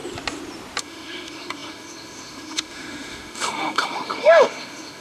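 Open-air ambience at a football pitch, with faint distant voices and a few short sharp knocks, then one loud short shout about four and a half seconds in.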